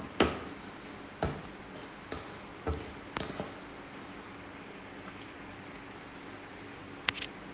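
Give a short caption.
Spring-loaded metal dough scoop clicking and scraping as biscuit dough is portioned onto a metal baking tray.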